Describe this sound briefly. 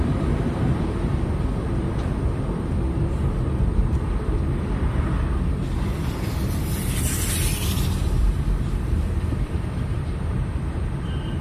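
Steady low rumble of a car's engine and tyres heard from inside the cabin while driving.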